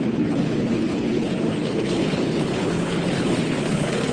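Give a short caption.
Steady, loud engine noise with a thin high whine that wavers slightly in pitch above it.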